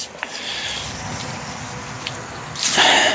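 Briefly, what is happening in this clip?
A man's breathing.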